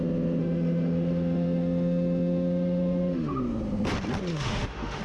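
Motorcycle engine running at steady revs, its pitch then falling away over about a second as the revs drop, followed by a short burst of loud rushing noise.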